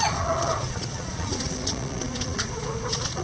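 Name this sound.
chickens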